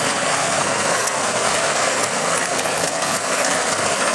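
Boeing Stearman biplane's radial engine running steadily on the ground, its propeller turning; loud and even throughout.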